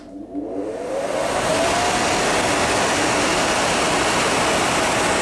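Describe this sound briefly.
Electric angle grinder spinning a string.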